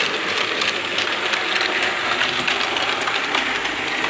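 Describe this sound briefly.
A train running along the rails: a steady rumbling hiss with many small, irregular clicks of wheels on the track.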